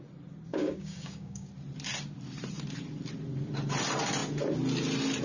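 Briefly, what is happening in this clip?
Metal-on-metal clatter and sharp, irregular knocks: hand tools handled in a metal tray, and an impact screwdriver struck to drive the camshaft and rocker-arm-pin retainer screw into a Suzuki Hayate cylinder head.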